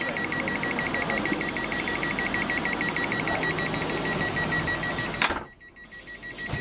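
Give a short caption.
Class 350 train's door warning.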